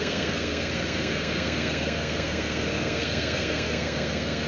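Piper Archer II's four-cylinder Lycoming O-360 engine and propeller droning steadily in flight, heard from inside the cockpit.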